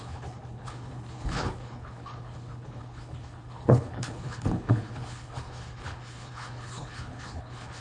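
A dog moving about in a bathtub while its soapy coat is rubbed, with a few knocks and thumps against the tub. The loudest thump comes about three and a half seconds in. A steady low hum runs underneath.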